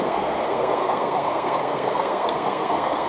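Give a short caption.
Shallow river water rushing over a small rocky cascade, a steady loud rush.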